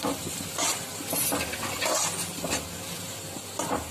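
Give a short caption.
A slotted stainless-steel spatula scraping and clinking irregularly against a pan as chopped onion, chilli, ginger and garlic are stirred in hot oil, over a light sizzle.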